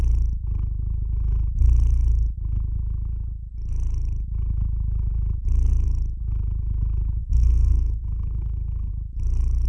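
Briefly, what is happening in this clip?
Sleeping calico cat purring.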